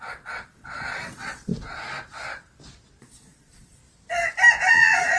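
A rooster crows once near the end, a single long call of under two seconds. Before it come softer, quick rhythmic sounds.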